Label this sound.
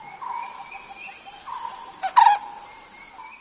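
barbet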